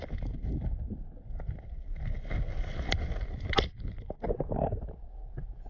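Underwater noise heard through a diver's camera: a steady muffled low rumble of water with scattered clicks and knocks, the sharpest about half a second and about three and a half seconds in, as the diver moves along the rocks and grabs a crayfish.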